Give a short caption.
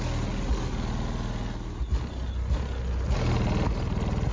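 Loud, deep bass from a car stereo's four 15-inch subwoofers, heard from outside the car.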